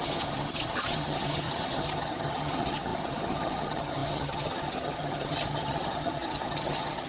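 African bush elephant feeding on bush: dry twigs and leaves crackle and rustle as it pulls at and chews the branches, with sharp snaps about half a second in and again just before the end.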